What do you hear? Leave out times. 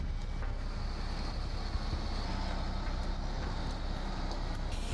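Tractor engines running steadily under load as a forestry tractor with a mulcher is pulled out of a ditch by another tractor on a cable.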